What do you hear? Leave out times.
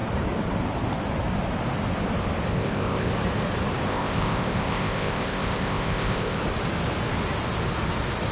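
Steady rushing roar of a waterfall, even and unbroken.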